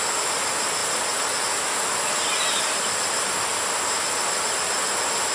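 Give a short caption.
Outdoor ambience: insects droning steadily in thin high tones over a rushing noise.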